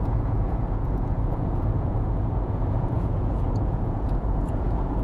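Steady low rumbling background noise, with a few faint taps from typing on a phone touchscreen.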